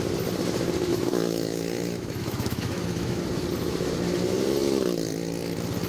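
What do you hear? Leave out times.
Motorcycles riding laps around the vertical wooden wall of a well-of-death, engines running hard.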